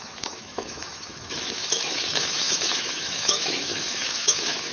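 Diced potatoes sizzling as they fry in hot mustard oil in a metal kadai, stirred with a metal spatula that clicks against the pan now and then. The sizzling gets louder about one and a half seconds in.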